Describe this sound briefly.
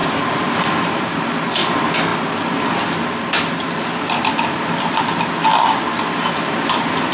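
Scattered sharp clicks, knocks and scrapes of a small knife and hands working on red clam (ark shell) shells at a steel sink, over a steady background noise with a faint steady hum.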